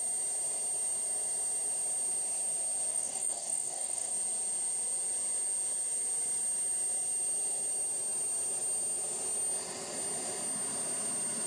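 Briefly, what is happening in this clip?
Small model-jet turbine running with a steady high-pitched whine over a rushing exhaust noise.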